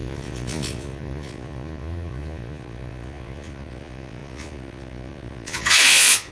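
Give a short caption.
Packing tape pulled off the roll in two loud rips.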